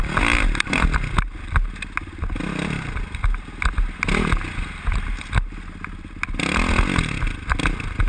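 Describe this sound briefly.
Dirt bike engine under way, revving up and down as the throttle is opened and closed.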